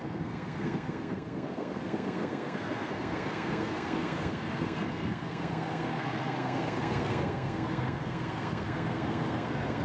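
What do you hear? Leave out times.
A passenger train's coaches rolling past on the rails with a steady rumble.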